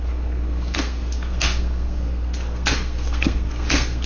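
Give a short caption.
Foil trading-card pack wrapper crinkling and tearing as it is opened by hand, with cards clicking and sliding against each other.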